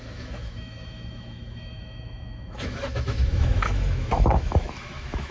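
Car engine starting about three seconds in and then running, with a loud thump a little over a second later.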